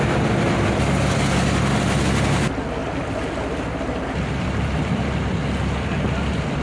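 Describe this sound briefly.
Fishing boat's engine running with a steady low hum amid wind and water noise.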